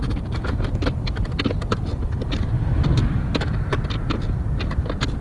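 Short 3/8-inch ratchet clicking in quick irregular runs as the clutch master cylinder's nuts are tightened against the firewall, over a steady low rumble.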